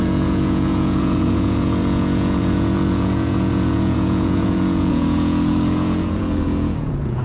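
ATV engine running steadily at high revs, its pitch shifting about halfway through, then the revs fall away about six and a half seconds in and it runs on quieter and lower.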